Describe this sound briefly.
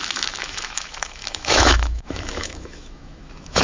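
Hands squeezing and kneading slime mixed with foam beads, giving dense crackling and crunching.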